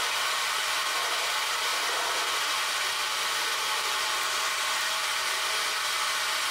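Steady, even hiss with nothing else happening: background room tone and recording noise.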